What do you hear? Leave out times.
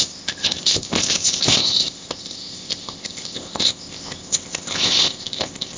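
Green leaf strips rustling and crackling as they are wrapped and pulled tight around a wooden pole to lash it to a stake, with scattered small clicks and taps.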